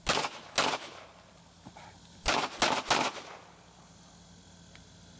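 Five shots from a CZ P-10 C 9mm pistol: two about half a second apart, then, about two seconds later, three in quick succession.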